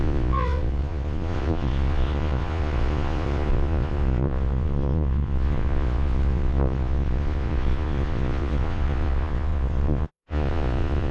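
Ride noise inside a moving TNSTC bus: its diesel engine and the tyres on the road make a steady, loud low rumble. The sound cuts out for an instant about ten seconds in.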